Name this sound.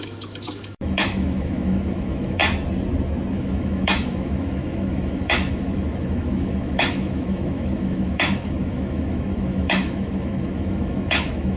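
metronome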